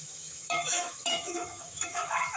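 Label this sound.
pot stirring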